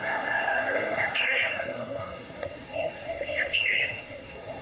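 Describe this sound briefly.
Birds calling.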